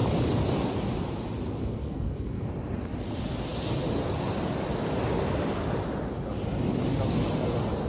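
Waves breaking and washing on a pebble beach, the hiss swelling and fading three times, about every four seconds, with wind rumbling on the microphone.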